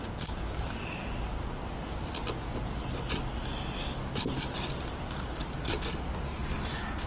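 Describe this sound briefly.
Chisel paring end grain in a bowtie inlay recess cut into a wooden stump: a string of short, irregular slicing clicks and scrapes.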